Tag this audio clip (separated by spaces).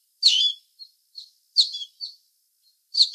birdsong field-recording